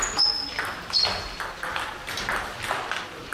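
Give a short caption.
Table tennis rally.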